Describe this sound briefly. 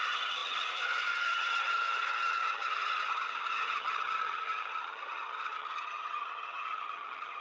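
Turbofan engines of a Dassault Falcon 8X business jet whining as it rolls out along the runway after touchdown. The whine slowly falls in pitch and eases in level over a steady rush.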